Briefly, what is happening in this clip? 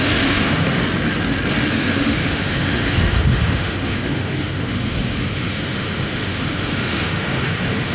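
Electric radio-controlled drift car running and sliding on asphalt.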